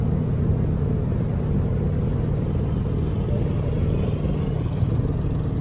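A tour boat's motor running steadily, giving an even, unchanging low drone.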